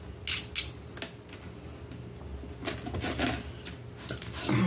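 Table knife sawing through fried beef and scraping across a plastic plate, with a fork holding the meat: short, sharp scrapes about half a second to a second in, a run of them around three seconds, and a louder one near the end.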